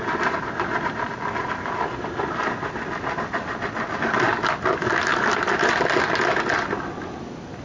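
Plastic bag of shredded Italian-style cheese crinkling and crackling as it is shaken out over the pan. It is busiest in the second half and dies away about a second before the end.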